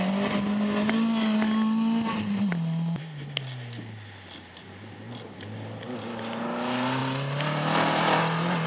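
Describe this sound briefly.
Rally car engines at full throttle on a gravel stage, one car after another, a VW Golf II first: each engine revs up and drops back with gear changes and lifts through the corner.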